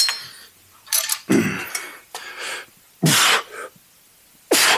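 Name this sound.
breathing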